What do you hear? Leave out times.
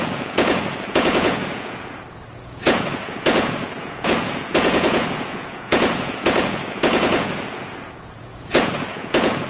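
Gunfire.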